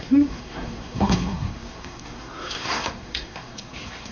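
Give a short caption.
Stewed beef being pulled off the bone by hand in a plate of sauce: wet tearing and squishing, with a few light clicks.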